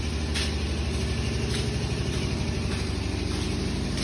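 Massey Ferguson 240 tractor's diesel engine idling steadily with an even, rapid throb.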